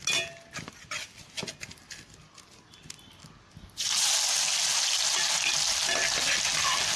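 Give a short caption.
Masala-coated jackfruit pieces deep-frying in hot oil in a kadai: a few light clicks.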